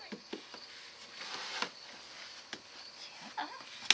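A puppy's paws tapping and scratching lightly on wooden porch steps: a few scattered soft taps with faint rustling between them.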